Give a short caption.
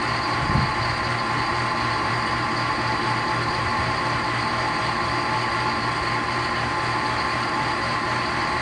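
Vacuum pump running steadily, a constant hum with a few steady tones, as it evacuates the refrigerant lines of an emptied split air conditioner.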